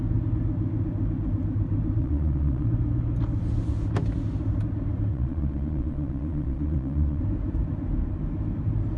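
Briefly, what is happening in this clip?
Car interior driving noise: a steady low engine and road rumble.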